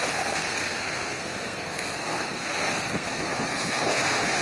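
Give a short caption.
Wind gusting over the microphone together with water washing at the shore, an even rush of noise that rises and falls unevenly.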